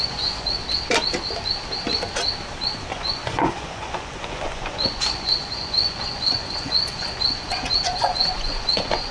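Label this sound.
animal call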